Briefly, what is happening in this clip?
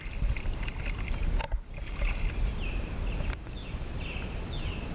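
Water of a shallow river running and rippling around a wading angler's legs, with a low rumble on the microphone and a few sharp knocks from handling.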